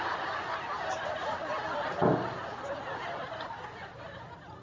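Laughter and snickering that starts suddenly and fades out gradually, with a sharp click about two seconds in.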